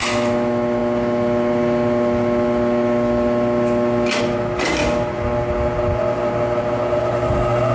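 Electric clutch motor of an industrial high-speed sewing machine switched on with a click, then running with a steady hum. Two more short clicks come about four and five seconds in.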